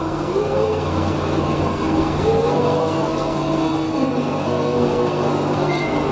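Oil-well pumpjack running: a steady low hum from its drive, with long squeaks that slowly rise and fall in pitch as the beam works up and down.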